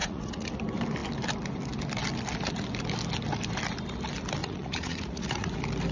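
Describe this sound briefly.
Plastic candy wrappers crinkling and rustling, with scattered clicks and taps, as small wrapped gummy packets are handled and taken out of a cardboard box.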